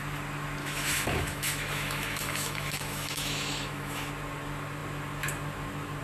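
Paper tea-bag sachets rustling and clicking as a hand rummages through a plastic tub of them, with one louder knock about a second in. A faint steady low hum lies underneath.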